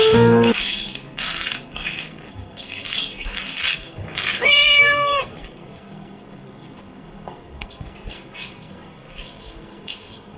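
The tail of a light piano tune stops, then a plastic treat-dispensing tumbler toy rattles in short bursts as a Samoyed noses and pushes it across a carpet. About five seconds in comes one steady, high-pitched cry of under a second, followed by a few faint taps.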